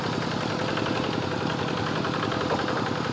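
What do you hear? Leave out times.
Two-wheel hand tractor's engine running steadily as it works through a flooded rice paddy.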